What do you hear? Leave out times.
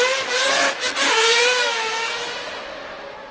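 Naturally aspirated, peripheral-ported 26B four-rotor engine of a Mazda RX-7 FD3S drift car screaming at high revs, its pitch rising and falling again and again as the throttle is worked through the drifts. The rear tyres squeal as they spin.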